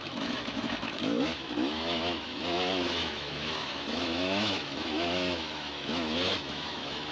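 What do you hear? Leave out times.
Off-road motorcycle engine heard from on the bike, revving up and dropping back again and again as the throttle is worked along the trail. A few sharp knocks cut through it.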